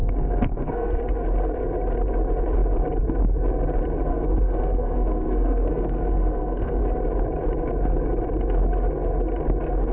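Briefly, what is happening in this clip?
Steady, loud wind rush and road rumble on a bike-mounted camera's microphone while riding along a street.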